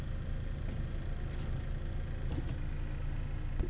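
Truck diesel engine running steadily with a low rumble, heard from inside the cab while it warms up; the sound cuts off abruptly near the end.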